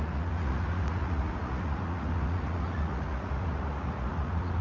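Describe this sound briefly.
Steady low outdoor background rumble with no distinct event.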